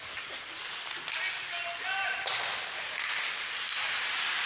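Ice hockey play on the rink: skates scraping over the ice and several sharp clacks of sticks and puck, the loudest about two seconds in. A brief shout comes just before it.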